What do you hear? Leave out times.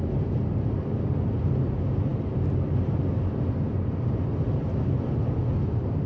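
A car driving at motorway speed, heard from inside the cabin.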